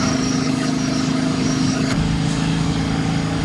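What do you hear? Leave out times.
Passenger train approaching slowly, a steady low engine hum with a faint high whine and two short sharp clicks.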